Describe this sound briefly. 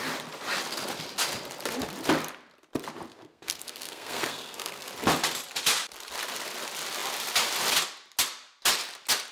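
Cardboard Lego box and its plastic bags of bricks being handled: scraping and rustling of cardboard.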